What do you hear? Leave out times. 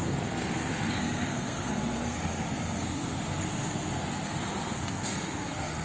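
Road traffic.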